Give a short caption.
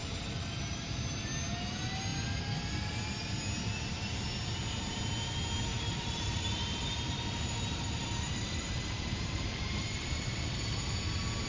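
Esky CP V2 electric radio-controlled helicopter spooling up on the ground. A motor and gear whine rises in pitch several times over the steady rush of the spinning main rotor, getting slowly louder.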